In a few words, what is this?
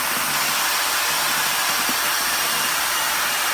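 chainsaw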